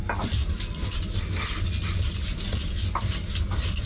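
Kitchen knife scraping the peel off a raw potato by hand: a run of short, light scrapes over a low steady hum, with one brief louder sound about half a second in.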